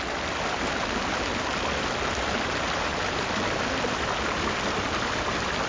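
Shallow water flowing along a tiled channel of a park water feature and spilling over its edge: a steady, even rush of running water.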